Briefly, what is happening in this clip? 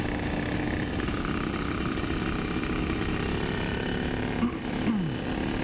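Several motorcycles, two-stroke Yamahas among them, running along at cruising speed: a steady engine drone over wind and road noise.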